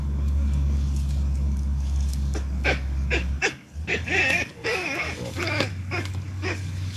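Hamadryas baboons calling at close range: a short run of grunts and higher, wavering calls in the middle, mixed with a few sharp clicks. A steady low rumble underneath cuts off suddenly about halfway through.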